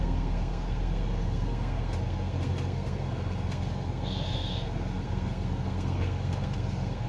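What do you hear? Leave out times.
Inside the cabin of a MAN Lion's City 12 EfficientHybrid city bus on the move: a steady low drone from its 9-litre diesel mild-hybrid drivetrain.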